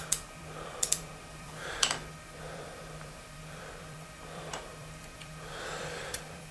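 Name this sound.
micrometer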